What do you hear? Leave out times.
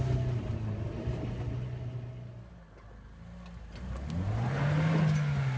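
Off-road 4x4 engine revving in two surges. The pitch climbs and falls off each time.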